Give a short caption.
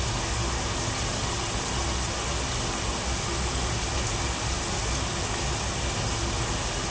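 Steady hiss of french fries deep-frying in hot oil in a pot over a gas burner, over a steady low hum.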